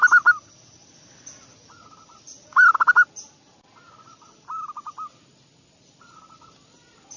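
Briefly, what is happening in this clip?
Zebra doves (perkutut) calling.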